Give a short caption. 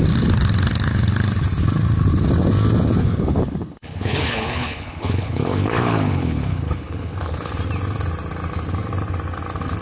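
Dirt bike engines revving hard up a steep dirt hill climb, pitch rising and falling repeatedly as the riders work the throttle.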